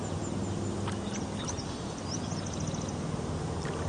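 Woodland ambience: a steady low hum under a few faint, short bird chirps and one quick high trill about two-thirds of the way through, with a few faint clicks.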